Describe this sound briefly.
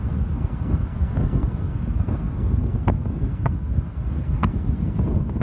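Wind buffeting the microphone of a camera riding in a moving car, with the car's road noise underneath.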